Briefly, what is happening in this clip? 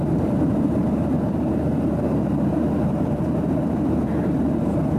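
Steady cabin noise of a Boeing 737-800 in cruise, the mix of its CFM56-7B turbofans and the airflow over the fuselage heard from inside the cabin. It runs as an even low rush with a faint steady hum through it.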